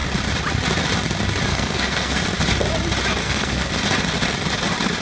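Handheld firework fountain spraying sparks: a steady hiss with faint scattered crackles.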